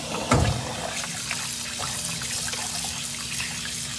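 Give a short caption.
Tap water pouring into a large metal pot of water while a hand swishes salted fish in it, rinsing off the brine: steady running and splashing water. A few short knocks.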